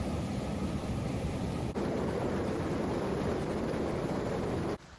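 Steady rushing noise of water heating toward the boil in a stainless steel kettle over an alcohol stove. It gets louder about two seconds in and drops abruptly to a faint hiss near the end.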